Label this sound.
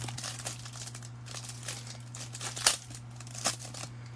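plastic wrapper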